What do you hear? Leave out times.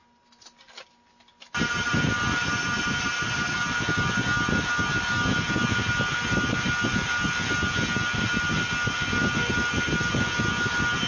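A few light clicks.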